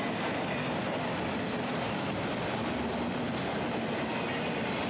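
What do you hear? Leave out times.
Double-stack intermodal freight cars rolling past on steel rails: a steady, loud rumble and clatter of wheels over the track.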